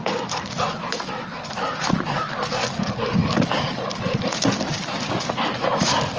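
A dog scuffling with a basketball on pavement: scattered clicks and scrapes from claws and the ball, with one sharp click about a second in.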